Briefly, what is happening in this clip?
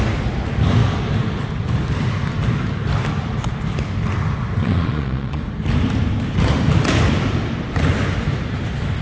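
A basketball bouncing and the thuds of jumps landing on a hardwood gym floor, scattered over a steady rumble of room noise in a large hall.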